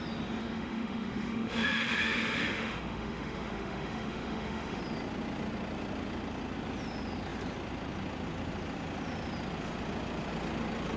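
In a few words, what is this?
van engine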